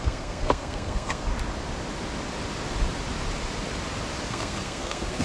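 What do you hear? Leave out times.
Mountain stream rushing steadily, an even hiss of flowing water.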